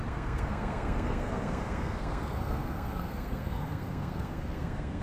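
Steady city street traffic, with motor vehicles running past. A faint high whine is heard through the middle.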